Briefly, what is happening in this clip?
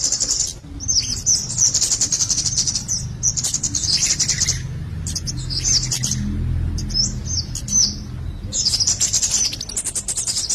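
Scarlet-headed flowerpecker (cit kemade) calling in a busy lure call.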